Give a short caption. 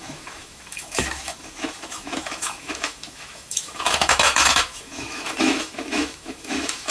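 Close-miked biting and crunching of frosty ice nuggets.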